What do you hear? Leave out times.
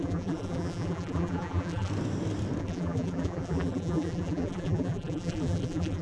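Steady wind rush on the microphone and road noise of a road bicycle riding at a steady pace, with a few faint swells of passing motor traffic.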